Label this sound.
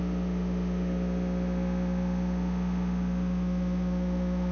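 mains hum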